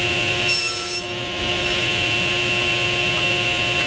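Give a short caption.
SawStop table saw running steadily as walnut is cross-cut to length.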